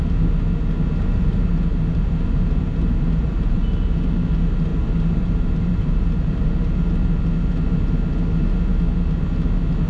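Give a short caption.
Steady drone of a vehicle driving along a road: engine and road noise, even throughout, with no horn or other sudden sound standing out.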